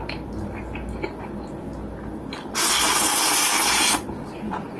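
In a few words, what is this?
noodle slurping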